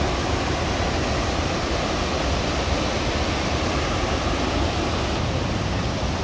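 Steady rush of a waterfall, a constant even noise of falling water.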